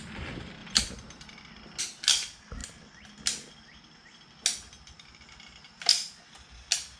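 Manual caulking gun clicking as its trigger is squeezed and released, pushing out a bead of silicone sealant. Sharp single clicks at uneven intervals, roughly one a second.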